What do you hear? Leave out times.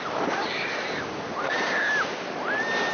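Waves and boat spray washing through rough inlet water, with wind noise on the microphone.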